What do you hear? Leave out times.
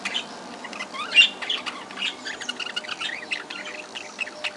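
A flock of budgerigars chattering: many quick, high chirps and squawks in irregular flurries.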